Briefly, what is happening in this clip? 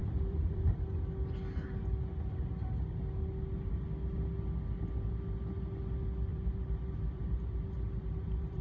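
Airbus A320 cabin noise heard from a window seat during the landing rollout: a heavy, steady rumble of the wheels on the runway under a steady engine hum that sags slightly in pitch as the jet slows.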